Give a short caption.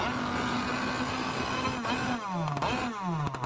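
Small two-stroke gas engines of racing RC powerboats, converted chainsaw and brushcutter engines, running at high revs.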